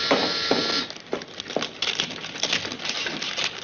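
Studio audience laughter dying away about half a second in. After it come scattered light clicks and the crinkling of gift-wrapping paper.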